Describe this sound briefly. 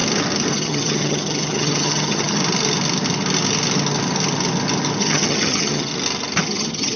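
Drill press running and drilling a quarter-inch hole through a Snapper mower's clutch disc.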